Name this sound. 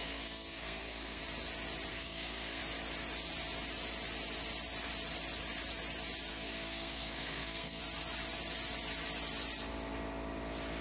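spray gun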